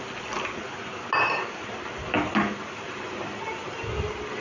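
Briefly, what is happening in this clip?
Steel mixer-grinder jar clinking a few times against metal as water is swirled in it to rinse out the leftover spice paste for the pan.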